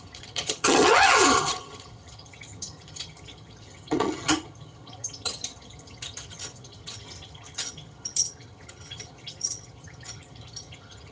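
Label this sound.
impact gun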